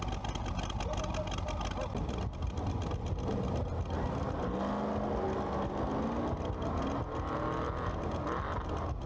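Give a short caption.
A hot rod's engine with twin carburettors running close up, a loud, steady lumpy rumble as the car creeps forward.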